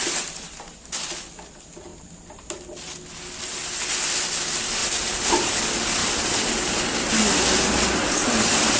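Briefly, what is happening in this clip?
A large plastic bag crinkling and rustling in quick irregular crackles as it is handled and pulled over a desk fan.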